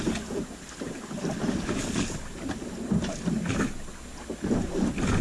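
Water slapping against the hull of a small boat drifting on a choppy sea, with wind buffeting the microphone. The sound comes in irregular surges, the loudest a little after five seconds in.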